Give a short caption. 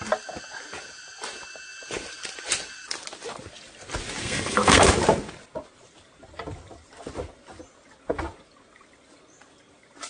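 Knocks and clatter of cut bamboo poles being handled.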